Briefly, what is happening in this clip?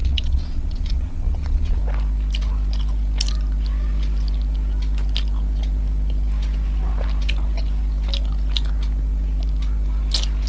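A person chewing mutton curry and rice eaten by hand, with a scatter of short wet mouth clicks and smacks, over a steady low hum.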